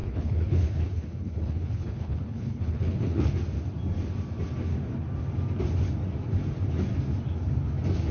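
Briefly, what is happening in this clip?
A 71-623-02 tram running along the track, heard from inside the passenger car: a steady low rumble with a few faint clacks.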